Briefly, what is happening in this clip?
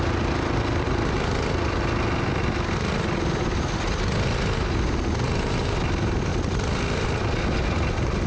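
Cage kart's small engine running hard at racing speed, picked up by a camera mounted on the kart, under a steady rush of wind and road noise; the engine's pitch dips and rises a little through the corners.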